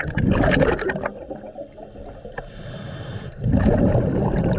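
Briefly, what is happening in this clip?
Scuba diver breathing through a regulator underwater, recorded through the camera housing.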